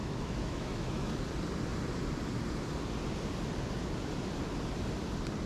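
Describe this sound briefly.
Heavy surf from a 6–8 ft swell breaking on a rocky shore: a steady, unbroken rush of waves and whitewater, with no single wave or impact standing out.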